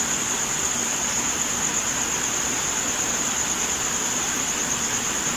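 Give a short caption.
Room tone: a steady hiss with a continuous high-pitched, finely pulsing whine or trill.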